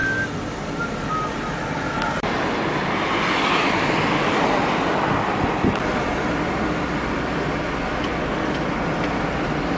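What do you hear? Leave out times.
Steady traffic and road noise from a moving car: tyre and engine rush with other vehicles passing.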